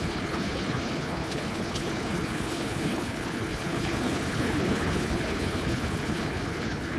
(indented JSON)
{
  "title": "Raining in A Coruña (Spain) - Sant Feliu, Spain",
  "date": "2009-06-05 03:02:00",
  "latitude": "43.36",
  "longitude": "-8.40",
  "altitude": "13",
  "timezone": "Etc/Universal"
}